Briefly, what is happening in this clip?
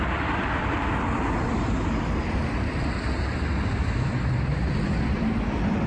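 City street traffic.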